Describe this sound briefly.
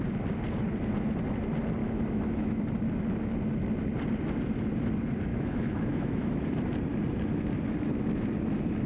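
Vehicle engine running steadily at an even cruising speed, with road and wind noise on the microphone.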